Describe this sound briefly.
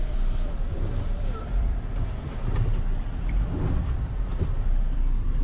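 Cabin noise of a 2020 Mahindra Thar driving over a rough dirt track: a steady low engine and road rumble with a few short knocks and rattles from the bumps.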